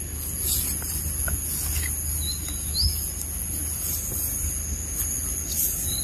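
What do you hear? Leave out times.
Steady high-pitched drone of insects such as crickets.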